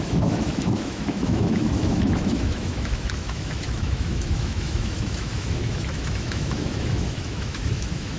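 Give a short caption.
Steady rain falling.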